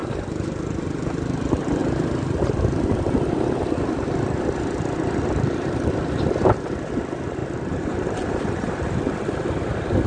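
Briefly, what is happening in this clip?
Riding noise from a motorcycle on the move.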